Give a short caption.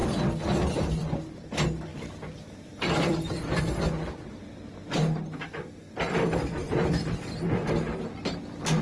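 Caterpillar D7 bulldozer at work.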